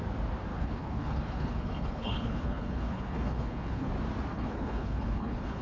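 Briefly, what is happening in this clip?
Steady city road traffic: a continuous low rumble of passing cars and buses.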